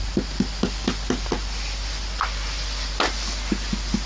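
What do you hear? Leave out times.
Hands patting and pressing soft bread dough flat on a metal tray, giving short light knocks and taps.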